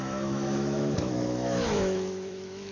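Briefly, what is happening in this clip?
A V8 Supercar's V8 engine at high revs, its note rising slowly in pitch and growing louder as the car approaches.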